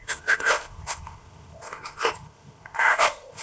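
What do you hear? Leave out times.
Thin plastic bottle crinkling in a series of short bursts as hands squeeze slime out of it.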